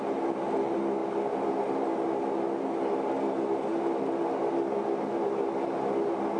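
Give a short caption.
Saab 340B's twin turboprop engines and propellers running steadily while the aircraft taxis on the ground, heard inside the passenger cabin as a constant drone with a few held tones in it.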